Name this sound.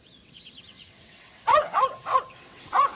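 dog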